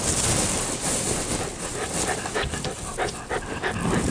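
A plastic bag rustling and crinkling as hands dig a present out of it, loudest in the first second or so, then trailing off into scattered crinkles.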